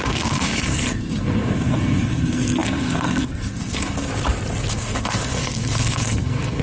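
Hands squeezing and crumbling wet sand-cement chunks in a plastic tub of water: gritty crunching with repeated splashes and sloshing as the crumbled sand drops back into the water.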